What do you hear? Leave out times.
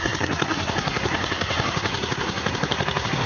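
Small diesel tractor engines running hard under load to drag a log trailer out of mud, a steady fast-pulsing engine beat.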